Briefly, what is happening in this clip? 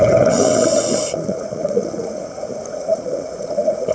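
Scuba diver breathing through a regulator underwater.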